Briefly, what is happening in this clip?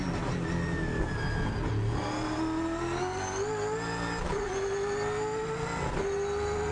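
A V8 touring car's race engine at full power, heard from inside the cockpit. It revs up through the gears with a sharp drop in pitch at each upshift.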